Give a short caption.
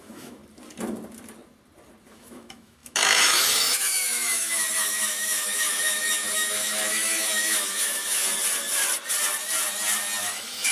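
A few light handling knocks.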